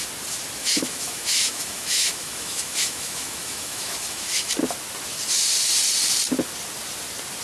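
Knotting cord rustling and hissing as it is threaded and drawn through a knot by hand, with one longer pull lasting about a second near the end. Three short, soft knocks from handling come about a second in, near five seconds and right after the long pull.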